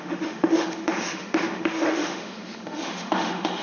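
Chalk writing on a chalkboard: scratchy strokes broken by several short sharp taps as the letters are formed.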